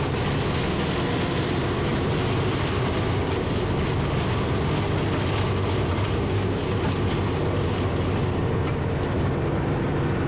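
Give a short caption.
John Deere 4066M tractor's four-cylinder diesel engine running steadily under load, driving a Fieldmaster GM180BB mulching mower that shreds thin gorse, with a dense, continuous rattling clatter from the mower.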